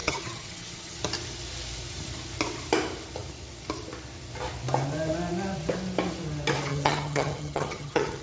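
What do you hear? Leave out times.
Metal spoon stirring and scraping tuna curry in a pot over a steady sizzle of frying.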